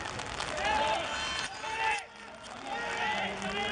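Several people shouting and calling out across a football pitch, the high-pitched calls of players and spectators overlapping. The sound drops out briefly about two seconds in.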